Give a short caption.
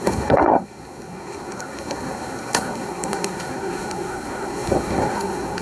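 Hornets buzzing in flight, a steady drone that wavers in pitch as they move about.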